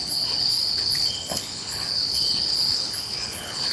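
Insects chirping: a high-pitched trill that comes in pulses of about a second with short gaps, over fainter, higher chirps repeating evenly.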